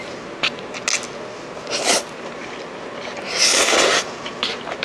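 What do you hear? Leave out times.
A person eating instant ramen noodles with chopsticks.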